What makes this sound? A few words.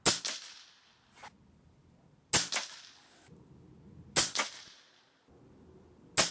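air rifle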